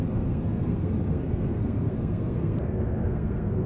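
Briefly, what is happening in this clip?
Steady cabin noise of a Boeing 777-300ER at cruise: an even low rush of engines and airflow.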